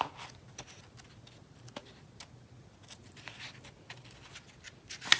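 Pages of a paperback book being leafed through by hand: faint, scattered paper rustles and flicks, with a louder one near the end.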